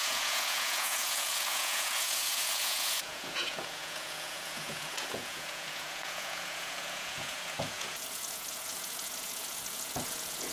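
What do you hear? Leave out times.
Cavolo nero and shredded carrot sizzling loudly in oil in a frying pan as they are stirred with a spatula.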